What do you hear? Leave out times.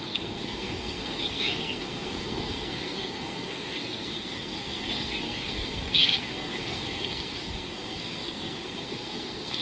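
Wild birds give short, scattered chirps and whistles over a steady low outdoor rush.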